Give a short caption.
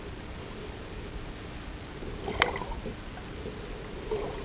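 Underwater ambience: a steady hiss of water noise.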